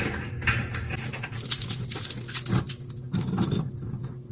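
Soft, irregular small clicks and scrapes of a flexible sink supply line and its compression nut being handled and threaded onto an angle stop by hand.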